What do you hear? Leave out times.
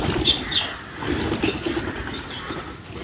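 Birds around a flock of rock pigeons: a few short, high chirps, over low cooing and light pattering.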